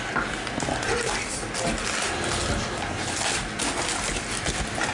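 Cardboard hobby box and foil-wrapped trading card packs being handled, with crinkling and rustling and scattered small clicks.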